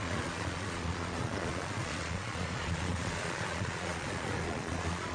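Sea surf washing against a rocky shore, under wind buffeting the microphone in a steady, gusty rumble.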